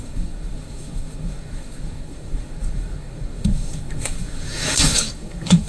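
Gloved hands handling trading cards and plastic card holders on a table: a few light knocks and clicks, then a short louder scrape or rustle about four and a half seconds in, over a faint steady hum.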